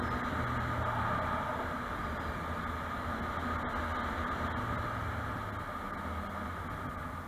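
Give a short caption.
Motorcycle engine running under way, its pitch rising and falling as the rider changes speed.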